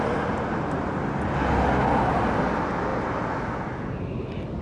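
Street traffic, with a car driving past that is loudest about two seconds in; the traffic noise then drops to a lower, steady hiss.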